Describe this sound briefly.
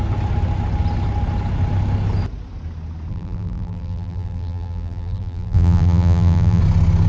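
Narrowboat diesel engines running with a steady low throb.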